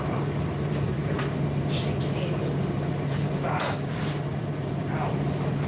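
Indesit IDC8T3 condenser tumble dryer running: a steady motor hum under the rush of the tumbling drum, with one sharp knock a little before four seconds in.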